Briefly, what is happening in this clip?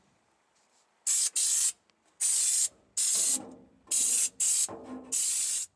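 Compressed-air spray gun, screwed onto a U-POL Raptor bedliner bottle, hissing in short bursts as the trigger is pulled and released to lay on textured bedliner. There is one longer burst and a pause.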